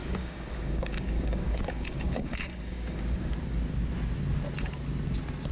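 A 2007 Holden Astra's 1.8-litre four-cylinder engine running steadily at idle, heard from inside the cabin, with a few light clicks and knocks in the first few seconds. The engine is running lean from a vacuum leak, setting a P0170 fuel-system-lean code.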